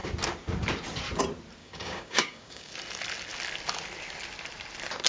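Hot water poured from a kettle into a plastic food container over bok choy and noodles, a faint, steady stream, after some light handling knocks. Near the end comes a loud crackling rustle.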